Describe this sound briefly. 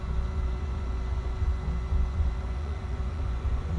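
Radio-controlled model Liebherr wheel loader and Mercedes Arocs dump truck running: a steady low engine-like rumble.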